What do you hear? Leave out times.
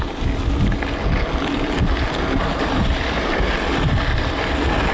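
Wind rushing over an action camera's microphone while riding a mountain bike.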